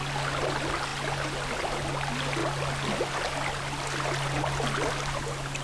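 River water trickling and lapping against a drifting kayak, in many small irregular splashes, over a steady low hum.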